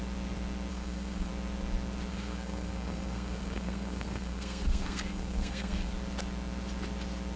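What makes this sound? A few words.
room hum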